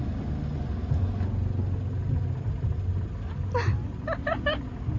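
Car engine idling with a steady low hum; near the end, several short high-pitched calls, three of them in quick succession, then one rising.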